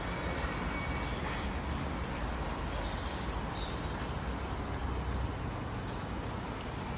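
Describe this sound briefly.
Outdoor city ambience: a steady low rumble with a few faint high chirps.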